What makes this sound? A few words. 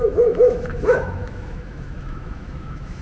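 dog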